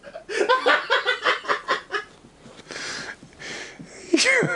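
A man laughing hard: a quick run of laughing bursts, then breathy, wheezing laughter, and a high squealing laugh near the end.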